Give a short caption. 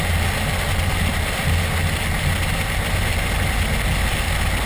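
BMW E46 M3's S54 straight-six heard from inside the cabin while lapping a race track.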